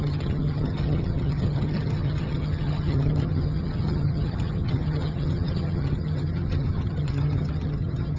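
Hail and heavy rain pelting a car's roof and windscreen, heard from inside the cabin: a loud, steady, dense patter of small impacts over a deep rumble.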